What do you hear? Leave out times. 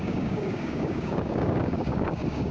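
Diesel engine of a JCB tracked excavator running close by as it works its bucket through piles of rubbish, with wind on the microphone.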